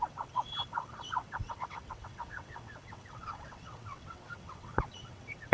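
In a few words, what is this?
parrot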